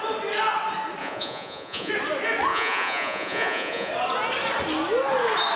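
Indoor handball play: the ball bouncing on the court floor with sharp knocks, shoes squeaking in short rising and falling squeals, and players shouting, all echoing in a large sports hall.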